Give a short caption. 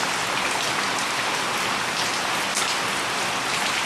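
Heavy rain falling steadily on garden plants and leaves, a continuous hiss with many separate drops ticking close by.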